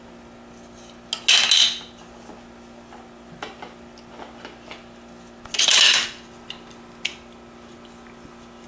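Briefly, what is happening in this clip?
Large plastic toy building blocks clacking and clattering as a toddler handles them, presses them together and sets them down on a table. The clatters come in short clusters.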